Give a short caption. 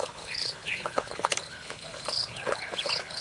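A flock of ducklings peeping and pecking at crumb feed in a plastic feeder tray: many short high peeps mixed with quick clicks of bills on the dish.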